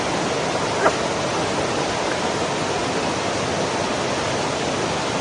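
Small waterfall rushing steadily over boulders into a pool, an even roar of white water. A brief sharp sound stands out about half a second in.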